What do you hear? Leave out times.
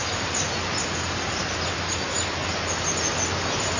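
Tropical forest ambience over an even hiss.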